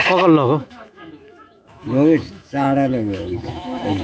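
Goat bleating: a loud, quavering bleat at the start, then two more calls about two and three seconds in.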